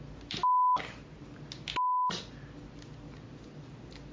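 Censor bleeps: a single steady high tone sounding three times about a second apart, all other sound cut out under each, the first ending just at the start. Between them only faint room noise and small clicks.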